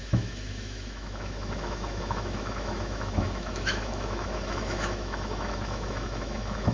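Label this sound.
cooking utensils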